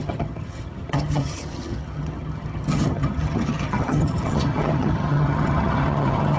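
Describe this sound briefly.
Irregular knocks, clunks and scrapes of a steel Volvo 240 fuel tank, still holding some fuel, being wrestled up into place under the car and bumping against the underbody and the ground.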